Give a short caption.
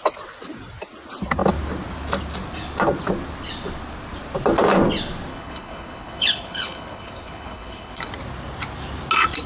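Metal clinks and taps of engine parts and hand tools as the cylinder of a Robin EC10 two-stroke is fitted over its piston onto the aluminium crankcase and its nuts are tightened.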